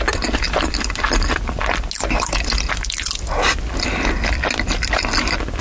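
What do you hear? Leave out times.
Close-miked chewing of a mouthful of sauced fried chicken and rice.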